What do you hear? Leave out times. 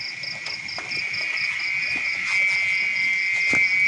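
Forest night chorus of calling insects and frogs: steady, shrill, pulsing trills.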